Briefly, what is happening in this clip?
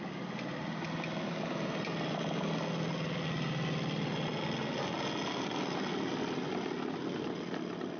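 M76 Otter tracked carrier driving past, its engine running and tracks rolling.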